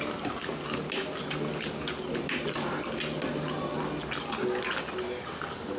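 Close-up eating sounds: wet chewing, lip smacks and small irregular clicks as two people eat sauce-covered fried food off skewers.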